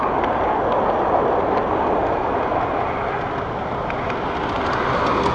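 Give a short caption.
Large-scale model train running along its track with the camera riding on board: a steady rolling rattle of wheels on rail with scattered clicks.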